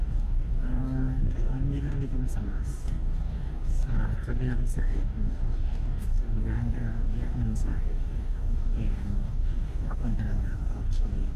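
A man talking over the steady low rumble of a coach bus's engine.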